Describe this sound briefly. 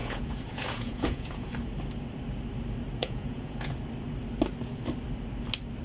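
Packing noises: plastic-wrapped goods and bags crinkling and knocking against a cardboard carton as items are handled and placed in the box.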